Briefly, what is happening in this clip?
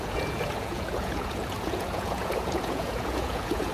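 River current flowing steadily, an even rush of water.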